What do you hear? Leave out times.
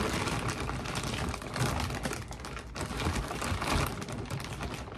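Grey plastic poly mailer bag crinkling as it is handled and pulled open: a continuous, irregular run of crackles.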